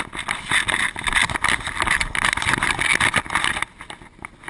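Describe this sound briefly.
Handling noise from a loosely mounted action camera on a dog's back: the camera scraping and rustling against the fur and rattling in its mount as the dog moves, irregular and scratchy, with two short lulls when the dog goes still.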